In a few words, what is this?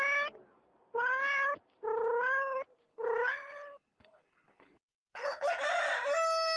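animal calls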